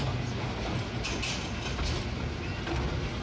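Brunswick A-2 pinsetter running through its respot cycle, a steady mechanical rumble with a few clunks and one loud thump near the end as the deck lowers and sets the two standing pins back on the lane.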